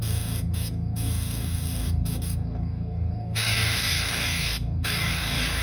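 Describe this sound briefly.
Airbrush spraying black ink to darken the nose of a crankbait: a few short hisses of air.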